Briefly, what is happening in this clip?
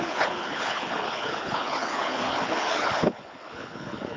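Several radio-controlled model cars racing on a carpet track, their motors and tyres making a steady high-pitched whirring noise, with a few light clicks.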